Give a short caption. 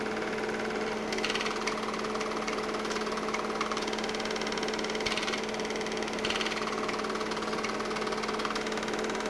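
Film projector running: a steady motor hum under the continuous mechanical clatter of the film-advance mechanism, with a few brief louder rattles.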